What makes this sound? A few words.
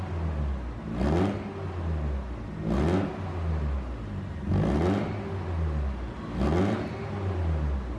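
car exhaust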